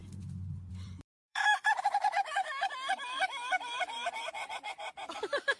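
A rooster calling in a long, loud string of short, bending notes, several a second, starting about a second in. Before it, a low hum with faint ticks that stops abruptly.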